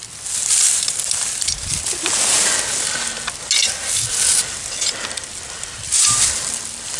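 Dry grass rustling and crackling as hands handle and bed a steel leghold trap and its chain into the grass, with a few sharp clicks.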